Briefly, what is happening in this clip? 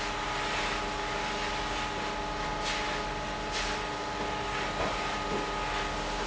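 Orbital sander with a dust-extraction vacuum running, sanding body filler on a car bonnet. A steady mechanical whine carries irregular hissing swishes as the pad is worked back and forth over the panel.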